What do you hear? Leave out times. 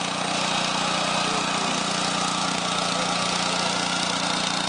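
Small engine of a walk-behind rice reaper running steadily as it is driven through standing rice.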